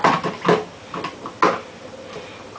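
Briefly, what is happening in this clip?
Small plastic toy pots knocking and clattering against a plastic play kitchen's stovetop and against each other: a run of irregular light knocks.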